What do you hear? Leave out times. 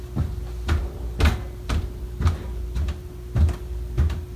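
Furnace blower motor, just fitted with a new run capacitor, humming steadily.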